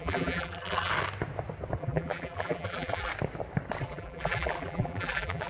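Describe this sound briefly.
Fireworks going off: a steady run of sharp bangs and pops with crackle between them.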